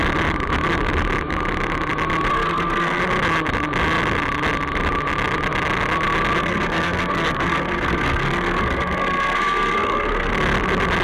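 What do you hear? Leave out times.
Rotax DD2 racing kart's 125 cc two-stroke engine running hard at high revs, heard very loud and close from a camera mounted on the kart. Its pitch rises and falls a little as the driver eases off and accelerates again.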